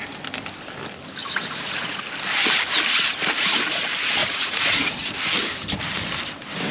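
Lake water splashing and pouring off a landing net as a hooked bream is scooped up and lifted, loudest from about two to five and a half seconds in, over close rubbing and handling noise.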